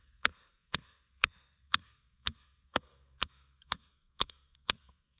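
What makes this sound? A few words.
knife batoning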